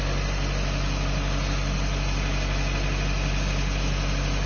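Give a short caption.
Truck engine of a crane truck running steadily while the crane lifts a pallet of concrete curbs, its note shifting a little now and then.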